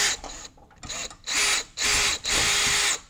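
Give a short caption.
DeWalt cordless drill with a 3 mm bit drilling out an old pop rivet in a sliding door's lock plate.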